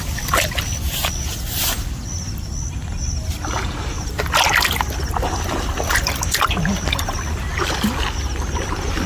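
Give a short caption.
A caught fish thrashing in a plastic bucket of water: a handful of short splashes and slaps.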